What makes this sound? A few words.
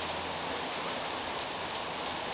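thunderstorm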